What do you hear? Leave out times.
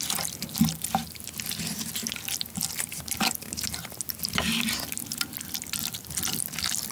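Close-miked eating sounds of pork-belly kimchi jjigae: wet chewing and mouth sounds, slurps of broth from a wooden spoon, and the spoon working in the bowl.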